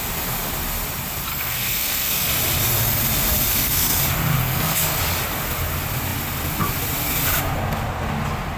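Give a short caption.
R22 refrigerant gas hissing as it is blown out through a chest freezer's refrigerant tubing to flush out oil and moisture.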